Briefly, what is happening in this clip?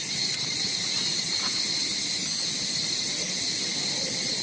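Steady chorus of insects, a continuous high buzzing drone that holds unchanged throughout.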